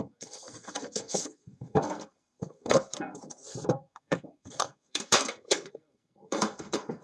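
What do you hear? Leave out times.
Cardboard boxes of trading cards being handled on a table: a steady run of scrapes, slides and knocks.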